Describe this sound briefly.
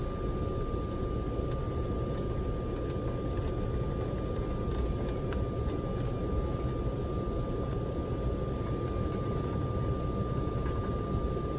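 Cabin noise inside an Embraer E190 with GE CF34-10E6 turbofans, taxiing. It is a steady low rumble with a steady high-pitched engine whine.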